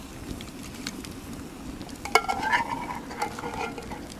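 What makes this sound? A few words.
spoon and tin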